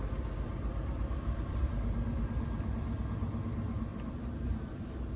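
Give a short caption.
Scania P410 truck's six-cylinder diesel engine running steadily at low road speed, heard from inside the cab as a low rumble mixed with road and tyre noise.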